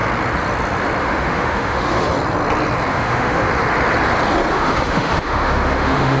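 Steady rushing road noise of a BMX being ridden along a street: tyres rolling on asphalt, with road traffic around. Near the end a low steady hum of a vehicle engine joins in.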